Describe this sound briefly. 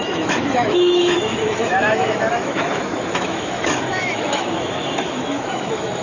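Busy street ambience around a food stall.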